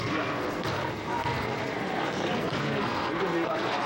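Basketball bouncing on a gym floor during play, a few separate bounces, under steady talk and calls from spectators.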